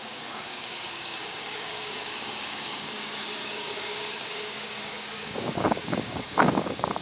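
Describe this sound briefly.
Electric multiple-unit passenger train running into and past the platform: a steady traction hum with a faint held tone.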